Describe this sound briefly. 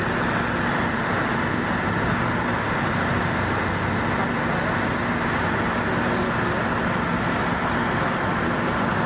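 Steady engine noise: a constant low hum from a running motor, over an even wash of traffic-like noise, unchanged throughout.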